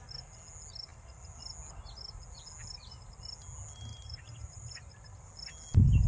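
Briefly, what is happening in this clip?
Insects buzzing in a steady, high, pulsing drone.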